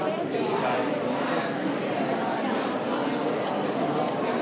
A group of people is talking in flemish, you can not hear exact words only distant chatter.
murmuring, distant, ambience, murmur, chatter, indistinct, crowd, people, voices, talking